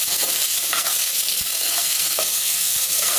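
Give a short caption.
Sliced onion and tomato frying in hot oil in a pan, with a steady sizzle. A spatula stirs them, scraping and tapping against the pan in short clicks.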